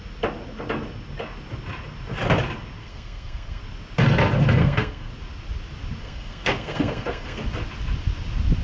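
Metal parts clanking and rattling as they are handled inside an open grill, in separate knocks. The loudest is a longer clattering scrape about four seconds in.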